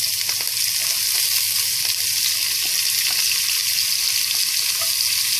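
Sliced red onions sizzling in hot ghee with cumin seeds in a pot: a steady frying hiss.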